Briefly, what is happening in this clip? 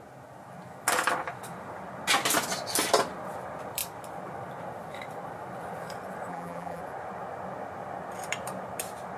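Small metal parts and tools of an ABU Ambassadeur 4600 CA baitcasting reel clinking and clicking as the reel is taken apart.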